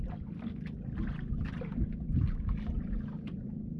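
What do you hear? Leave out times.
Sea water slapping and splashing against the hull of a drifting wooden outrigger boat, with wind buffeting the microphone.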